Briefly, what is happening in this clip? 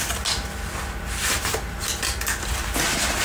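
Sheets of paper rustling and shuffling as they are leafed through by hand, with a few light clicks and taps.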